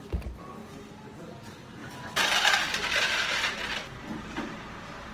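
Ice being scooped out of an ice maker's bin into a plastic cup, a rough rattling crunch lasting about a second and a half a little past the middle. A short low knock comes near the start.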